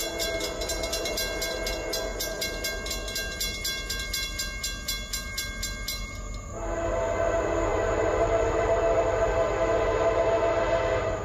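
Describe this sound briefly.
Diesel freight locomotive's air horn blowing several blasts for a grade crossing, the last long blast sliding down in pitch as the locomotive passes.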